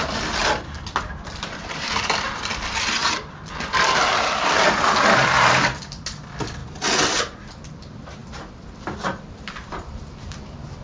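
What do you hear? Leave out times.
Steel trowel scraping and spreading wet stucco finish coat across a ceiling patch, in several long rasping strokes with small taps in between.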